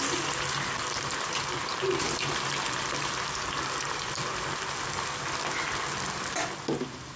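Soya-chunk balls deep-frying in hot oil in a kadai, just dropped in: a steady sizzling hiss with fine crackles. A couple of sharp knocks about seven seconds in.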